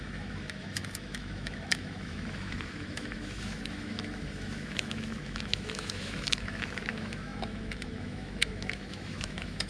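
Scattered sharp clicks and ticks from a baitcasting fishing reel and rod being handled, over a steady low motor hum.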